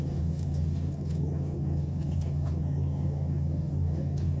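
A steady low hum, even in level throughout, with a few faint clicks of chopsticks and eating over it.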